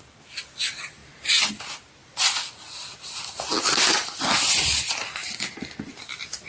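A large-format picture book opened and its pages turned by hand: a few short, faint paper swishes, then a longer rustle of a page being turned about three and a half seconds in, fading to small paper ticks.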